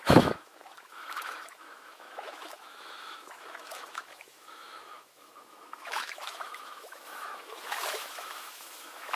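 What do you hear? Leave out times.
Water sloshing and splashing irregularly, as from wading or a small boat moving through shallow water.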